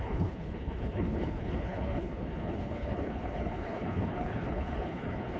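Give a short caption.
Running noise heard inside a Keikyu 1500-series electric train motor car with Mitsubishi GTO-VVVF traction control: steady noise of wheels on rails with a constant whine.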